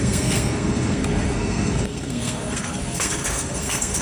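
Steady low rumble of a grocery store. About two seconds in it drops abruptly to a quieter rumble with several light clicks and rattles from a wire shopping cart.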